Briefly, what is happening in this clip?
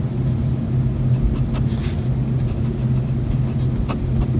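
Fountain pen nib scratching faintly on paper in many quick, short strokes as handwritten Korean characters are formed, over a steady low hum.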